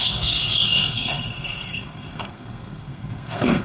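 Mostly near silence: faint rustling of someone moving about and handling things for the first two seconds, then one short thump near the end.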